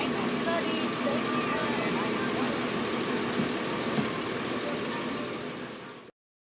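A bus engine idling steadily under faint voices, fading and then cutting to silence near the end.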